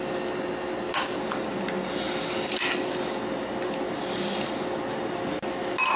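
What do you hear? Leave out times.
Metal spoons clinking and scraping against ceramic bowls while chicken pieces are coated in thick tandoori marinade.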